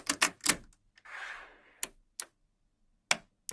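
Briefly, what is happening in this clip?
Small magnetic metal balls clicking and snapping together as they are stacked and pressed into shape by hand: scattered single clicks, with several runs of quick clicking and rattling where many balls snap on at once.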